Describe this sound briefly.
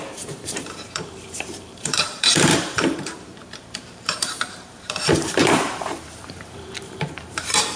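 Small metal parts clicking and clinking as frame plates, a standoff and M3 aluminium screws are handled and fitted by hand.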